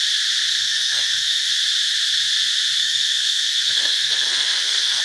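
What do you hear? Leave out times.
A steady, high-pitched drone of a dense insect chorus, unchanging throughout.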